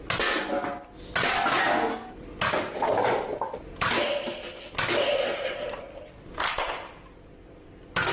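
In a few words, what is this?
toy dart gun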